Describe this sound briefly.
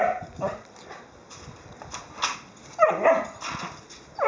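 German Shorthaired Pointer puppy giving a string of short, high yips and barks in clusters of two or three, play barking at an empty foil pie dish.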